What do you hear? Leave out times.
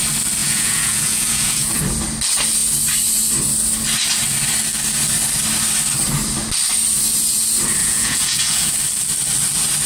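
A 4000 W fiber laser cutting 10 mm metal plate: a steady, loud hiss of assist gas blowing through the cut, with a strong high edge, dipping briefly several times, over a faint steady low hum.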